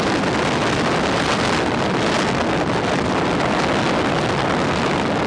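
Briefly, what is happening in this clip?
Steady, very loud rush of wind and road noise from a car driving at freeway speed, the wind hitting the camera microphone.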